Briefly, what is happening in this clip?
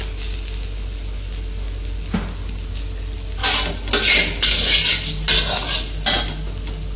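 Steel spatula stirring and scraping a puffed-rice mixture around a metal kadhai.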